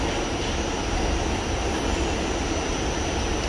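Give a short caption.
New York City subway car running, heard from inside the car: a steady rumble with a thin high whine held above it.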